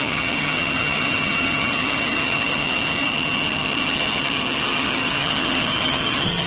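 Jet dragster's jet engine running steadily, a loud roar with a thin high turbine whine that creeps up in pitch. Near the end a sudden thump, after which the deep rumble grows louder.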